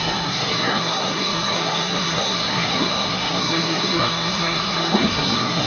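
FDM 3D printer running a print: its stepper motors whine in steady tones that switch and change pitch as the print head moves, over a constant hum. A small tick a little after four and a half seconds in.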